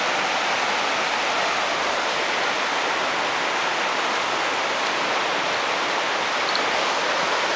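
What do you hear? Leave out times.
Rushing river rapids.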